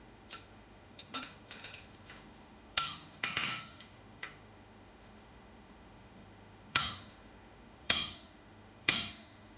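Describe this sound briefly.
Blacksmith's hammer striking steel on an anvil, with the anvil ringing after each blow.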